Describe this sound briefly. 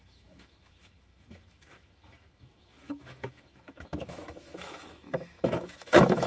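Hand digging in rock and soil.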